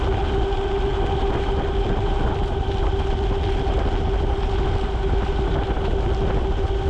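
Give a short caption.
Ariel Rider Grizzly e-bike's hub motors whining at a steady pitch while cruising at about 33 mph, over a constant low rumble of wind and tyres on the wet road.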